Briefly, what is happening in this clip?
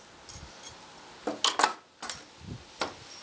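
Steel crowbar striking and levering at the long nails sticking through pallet boards: a run of sharp metallic clinks and knocks in quick clusters.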